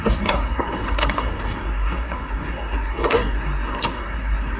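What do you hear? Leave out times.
A few scattered light clicks and taps of hands handling the plastic body of an upturned Roborock S7 robot vacuum and a plastic bag.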